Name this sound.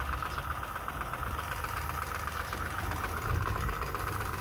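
toy motor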